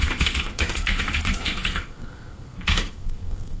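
Typing on a computer keyboard: a quick run of keystrokes for about two seconds, then a pause and a single keystroke a second later.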